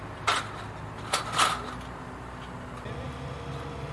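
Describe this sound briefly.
Crane engine running steadily at a low hum.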